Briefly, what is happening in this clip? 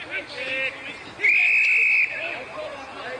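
Players and spectators shouting and calling across an Australian rules football ground.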